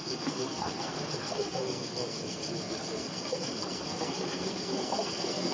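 Small lake waves lapping under a steady, high-pitched insect chorus.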